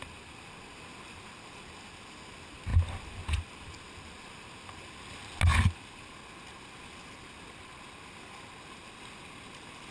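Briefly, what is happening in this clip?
Whitewater kayak running a river rapid: steady rushing of churning water around the boat.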